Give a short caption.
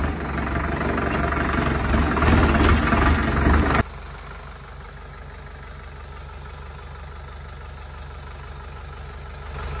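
Indofarm 3065 DI tractor's diesel engine running as the tractor is driven and shifted into gear, with a few sharp clicks.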